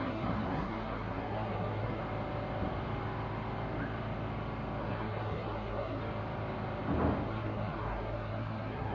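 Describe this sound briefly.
Motor vehicle traffic: a steady engine hum.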